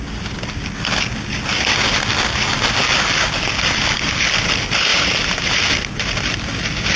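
Dry fallen leaves rustling and crunching as Yorkshire terrier puppies scramble through them, faint at first and then in frequent irregular crackly bursts from about one and a half seconds in.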